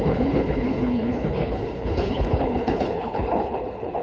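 JR East E233-1000 series electric multiple unit departing, its cars rolling past and fading away as the last of the train leaves the platform.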